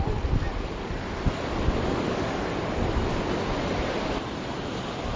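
Small waves washing up on a sandy shore, with wind gusting on the microphone.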